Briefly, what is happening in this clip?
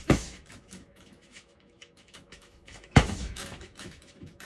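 Boxing-glove punches and kicks landing on a hanging Outslayer heavy bag.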